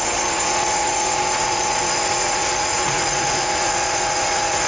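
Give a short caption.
Compressed-air spray gun hissing steadily as it sprays epoxy primer, with an air compressor running under it; a steady whine runs through the hiss.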